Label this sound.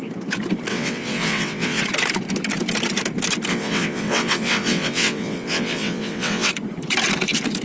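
cable handling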